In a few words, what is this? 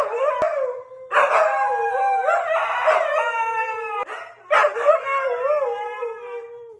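dog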